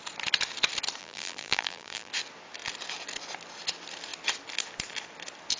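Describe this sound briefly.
Scissors snipping through paper, with the paper rustling and crinkling as it is handled, in short irregular bursts.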